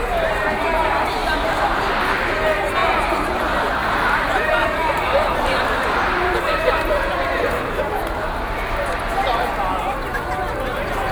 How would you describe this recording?
No-nuke Movement occupy Zhong Xiao W. Rd.